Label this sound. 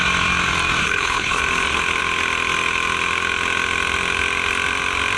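go-kart engine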